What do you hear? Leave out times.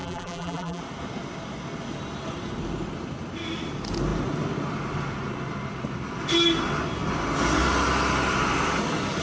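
Road traffic heard from inside a car in slow town traffic behind a bus: steady engine and road noise with the rumble of nearby heavy vehicles.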